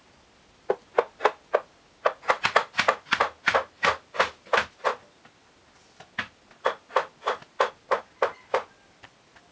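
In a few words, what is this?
bamboo knocking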